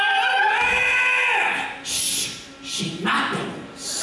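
A long wolf howl from the Wolfman character: it climbs in pitch, holds high, and falls away after about a second and a half. Shorter, noisier sounds follow in the second half.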